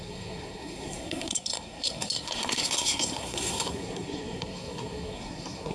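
Handling noise from a small plastic washer fluid level sensor and its cardboard box: a run of light clicks and clinks starting about a second in and lasting a couple of seconds, over a faint steady background.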